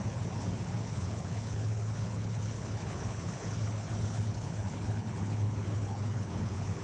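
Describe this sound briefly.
Grave Digger monster truck's supercharged V8 engine running loudly and continuously, with no break in the sound.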